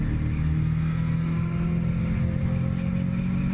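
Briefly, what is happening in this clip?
Onboard sound of a historic saloon race car's engine at racing speed, its note rising through the revs and dropping back at gear changes and for corners, with a steady hiss of wind and road noise.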